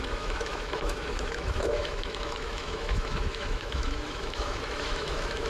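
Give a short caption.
Bicycle tyres rolling over a gravel track: a steady crunching hiss with scattered small clicks of stones, and a low wind rumble on the microphone.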